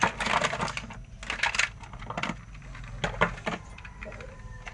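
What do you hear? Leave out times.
Plastic toy trucks clicking and clattering as they are handled.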